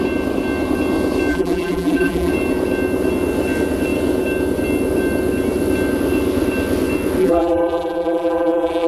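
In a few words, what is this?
train horn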